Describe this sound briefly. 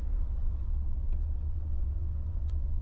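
Semi-truck's diesel engine running as heard inside the cab while the truck creeps along at low speed.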